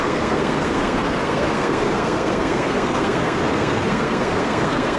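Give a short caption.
Shallow, rocky river rushing over riffles and small rapids: a steady, unbroken rush of water.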